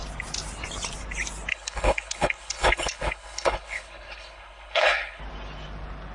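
Felt whiteboard duster rubbed across a whiteboard in short strokes, a quiet run of small squeaks and scrapes, then one sharp knock about five seconds in as the duster is put down on the board's ledge.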